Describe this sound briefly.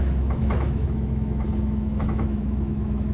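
Inside an Orion city bus under way: the engine and drivetrain drone steadily low.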